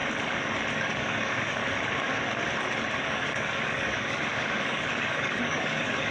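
Chicken karahi's tomato masala sizzling and bubbling in oil in a wok, a steady hiss with one small click about three and a half seconds in; the masala is cooked down and the oil has separated to the top.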